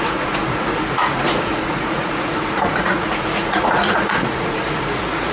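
A few light clicks and clinks, like small hard objects tapping together, one about a second in and a quick cluster past the middle, over a steady low room hum.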